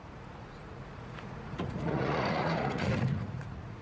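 A van's sliding side door rolled along its track and slammed shut about three seconds in, ending in one sharp knock.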